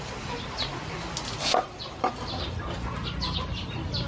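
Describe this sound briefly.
Knife cutting a whole pineapple on a wooden chopping board.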